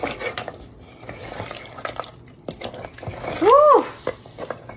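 Wooden spatula stirring a thick beef trotter stew in a pressure cooker pot: small clicks and wet sloshing of the liquid. About three and a half seconds in, a short pitched sound rises and falls, louder than the stirring.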